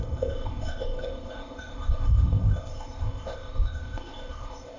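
Small bells on grazing sheep clinking irregularly, many short ringing notes at different pitches, over a low rumble that swells about halfway through.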